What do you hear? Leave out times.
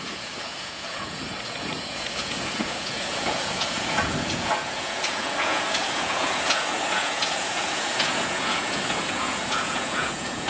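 Steam tank locomotive drawing a train of coaches along the platform, steam hissing with a rhythmic beat, growing louder as it comes close and passes.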